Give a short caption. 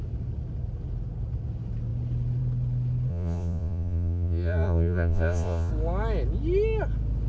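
Car engine and road noise heard from inside the cabin while driving on a snowy road: a steady low drone whose pitch steps up and down a few times with speed.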